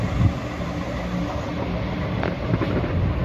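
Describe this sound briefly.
A steady low mechanical hum, with a few light knocks.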